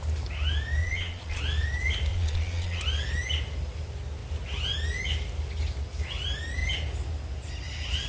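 A bird calling over and over, each call a short rising whistle with a hook at the top, about once or twice a second, over a steady low rumble.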